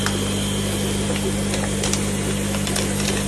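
Steady low electrical hum of fish-room equipment, with a few faint clicks over it.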